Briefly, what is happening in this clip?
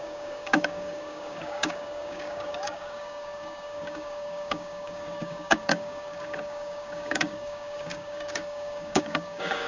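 Hand tools and a tape roll being handled on an MDF table top.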